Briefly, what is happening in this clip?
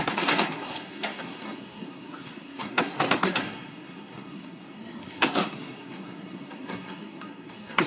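Excavator-mounted hydraulic breaker hammering on concrete in rapid runs of blows.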